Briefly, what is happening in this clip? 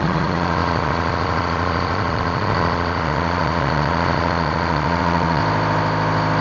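The sawmill's old power-unit engine, just started, running steadily.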